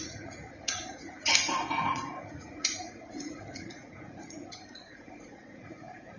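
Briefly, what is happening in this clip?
Irregular small metal clicks and taps from a 12 V DC motor being handled and pushed into a metal motor clamp.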